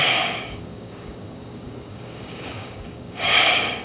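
A woman breathing audibly close to the microphone while holding a kneeling yoga stretch: two breaths, one right at the start and another about three and a half seconds in.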